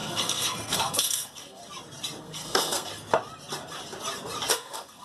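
Metal clanking and clinking of a large steel bowl being handled, with a few separate sharp strikes that ring briefly.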